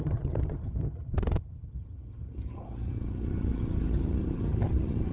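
A car's stock steel exhaust pipe and muffler clanking and scraping as it is handled and set down, with loud metal knocks at the very start and again about a second in. A steady low hum runs underneath.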